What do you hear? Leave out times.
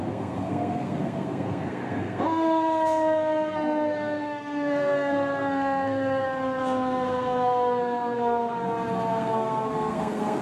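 Fire truck siren from a ladder truck and engine leaving the station on an alarm.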